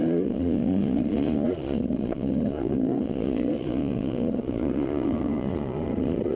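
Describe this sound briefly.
KTM 200 two-stroke dirt bike engine revving up and down continually under load on a trail ride, with scattered knocks and rattles as the bike goes over rough ground.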